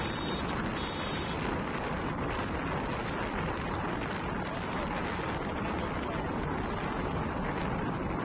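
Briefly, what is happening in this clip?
Wind rushing over the microphone of a motorcycle riding at speed, a loud steady roar with the bike's engine and road noise underneath.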